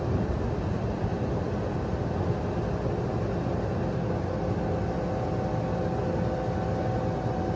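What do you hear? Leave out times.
Rear-loader garbage truck's diesel engine running steadily.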